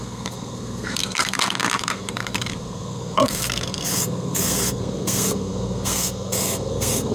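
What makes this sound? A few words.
spray can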